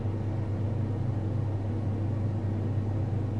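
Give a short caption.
Ultrasound scanner humming steadily, a constant low drone with no rhythm in it.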